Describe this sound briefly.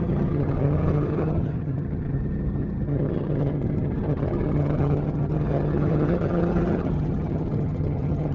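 Xiangshui JS700 motorcycle engine accelerating away through the gears.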